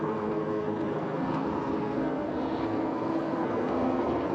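Steady riding noise from a moving e-bike: wind and tyre rumble, with a faint steady hum underneath.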